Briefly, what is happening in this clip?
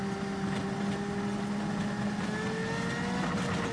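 Yutong ZK6831HGA city bus engine and drivetrain heard from the driver's seat while driving.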